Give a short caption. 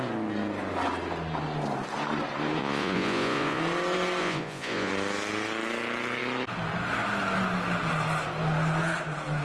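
Rally cars' engines revving hard as they go by one after another, including a Renault Clio and a Ford Fiesta: the pitch climbs, drops sharply at each gear change and climbs again, with deep dips as they brake and slow for corners.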